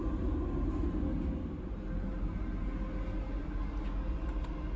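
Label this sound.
train interior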